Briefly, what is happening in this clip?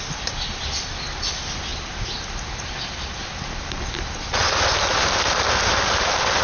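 Outdoor pot cooking over a small stove: a steady hiss with scattered small clicks as vegetables are laid into the aluminium pot.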